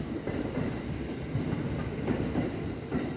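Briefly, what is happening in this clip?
Kintetsu 8000 series and 1252 series electric train pulling in and rolling past, a steady rumble with the clickety-clack of its wheels over the rail joints as the cars go by.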